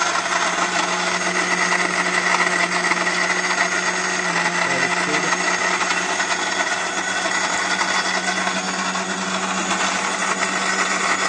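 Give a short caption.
Electrosun Sumo commercial mixer grinder running steadily on first speed, grinding a kilo of lemons to a paste in its 5-litre stainless steel jar, with a constant high whine over a low motor hum.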